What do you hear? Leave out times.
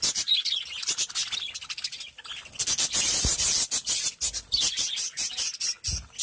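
A flock of budgerigars chirping and chattering, a dense, continuous stream of rapid high chirps.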